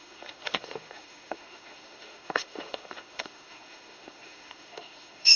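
Budgerigars chattering in short clicks and quick squeaks, with one loud, sharp call about five and a half seconds in.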